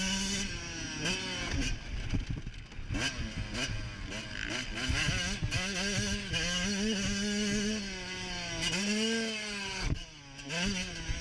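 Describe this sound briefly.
Motocross dirt bike engine, heard from on board, revving up and dropping back over and over as it is ridden hard around a dirt track and shifted through the gears.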